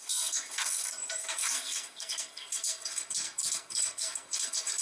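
Spanner working a nut on the threaded rod of a bearing-race press tool, with quick runs of sharp metallic clicks and clinks. The nut is being turned to draw a new tapered bearing race down into its seat in the steering head.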